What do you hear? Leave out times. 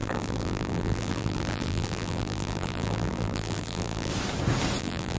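Steady wind noise over a charcoal grill, with a few faint clicks and scrapes as a knife scores the crisp skin of a whole roasted lamb.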